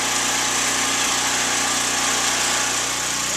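A small engine running steadily at an even idle, with a constant hum and no change in speed.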